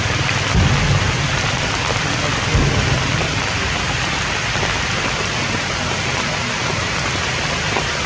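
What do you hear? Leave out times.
Steady rain falling on forest foliage, an even hiss throughout.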